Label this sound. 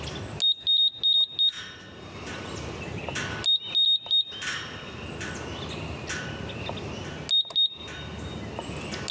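gate opener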